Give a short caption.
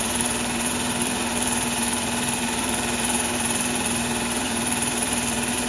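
Steady mechanical hum and whir from the 16mm film transfer machine running, unchanging in pitch and level, with no game sound.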